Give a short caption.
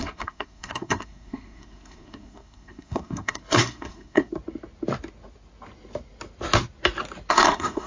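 Metal spatulas prying at the plastic cover of an Apple AirPort Extreme router: scattered small clicks and scrapes of metal on plastic, with several sharp snaps as the cover's clips let go.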